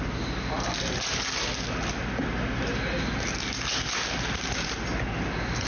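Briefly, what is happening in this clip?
Glossy Topps Chrome baseball cards being sorted by hand and dealt onto stacks on a table.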